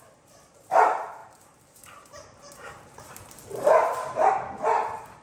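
A dog barking: one bark about half a second in, then three quick barks near the end.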